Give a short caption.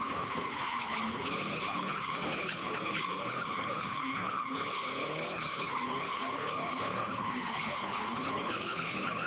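Cars doing donuts: tyres squealing steadily while the engines rev up and down over and over.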